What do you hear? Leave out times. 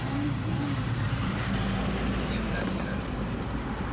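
Steady low rumble of a running vehicle engine, with a few faint clicks.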